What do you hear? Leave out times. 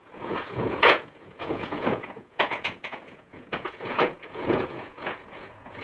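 Irregular handling noises: rustling, knocks and clatters of parts and tools being moved.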